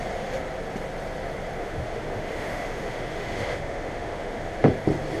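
Wooden hand tools set down on a plywood worktable: three sharp knocks close together about four and a half seconds in, over steady background noise.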